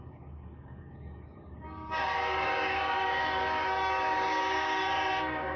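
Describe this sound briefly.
Locomotive air horn of Long Island Rail Road dual-mode locomotive 505 (a DM30AC) sounding on approach to a grade crossing.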